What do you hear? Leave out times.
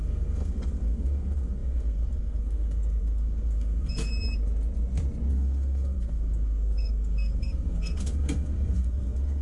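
Isuzu Crosswind on the move: a steady low rumble of engine and road noise, with small clusters of short high-pitched chirps now and then.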